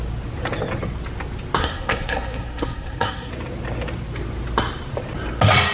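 Hand-operated hydraulic ram pump being worked, its handle strokes making separate sharp clicks, a few seconds apart, as a chained pullback ram draws tension on a cracked car frame. Near the end comes a loud sharp bang with a short ring as the pulling setup breaks under load.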